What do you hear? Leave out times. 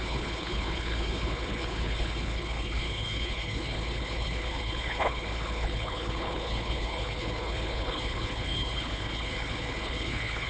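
AH-1 Cobra helicopter heard from inside its cockpit in flight.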